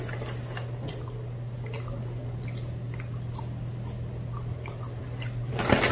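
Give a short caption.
A person eating KFC fries close to the microphone.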